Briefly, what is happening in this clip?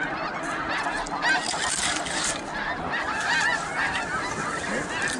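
A large flock of snow geese calling: a dense, unbroken chorus of many overlapping high, short honks.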